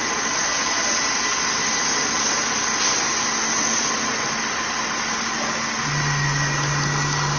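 Steady mechanical hum in the background. A louder low motor drone joins about six seconds in and cuts off suddenly near the end.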